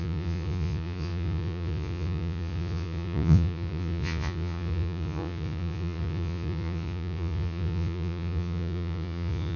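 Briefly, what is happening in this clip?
Pencil strokes scratching on sketchbook paper, in short irregular bursts, over a steady low hum.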